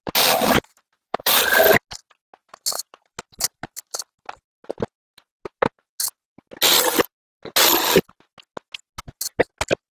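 Plastic interior trim and a grab handle being pressed back into a pickup cab's headliner and pillar: a scatter of sharp clicks and snaps with four short scraping rustles.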